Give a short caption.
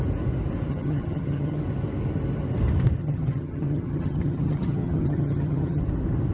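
Cabin noise of a Boeing 737-900 landing: a steady, loud, low rumble of the CFM56 engines and airflow.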